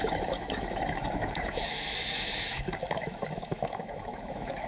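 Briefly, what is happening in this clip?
Scuba diver breathing through a regulator underwater: a few slow breaths, each a short hiss of inhalation and a longer rush of exhaled bubbles.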